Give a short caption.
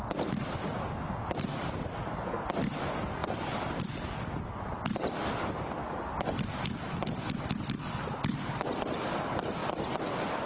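Absolute Fireworks Essential 49-shot barrage cake firing fast, a steady run of shell launches and bursts one after another.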